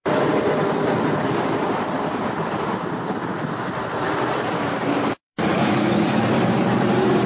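Steady rushing mechanical noise with a faint low hum, typical of the electric air blower on a smith's charcoal forge. It cuts out briefly right at the start and again about five seconds in.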